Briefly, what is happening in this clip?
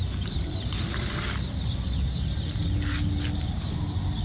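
Outdoor background of fowl clucking and small birds chirping over a steady low rumble.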